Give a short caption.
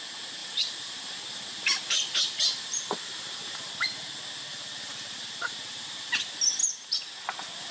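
Short, high-pitched animal chirps in several quick runs of three to five, over a steady high background hiss.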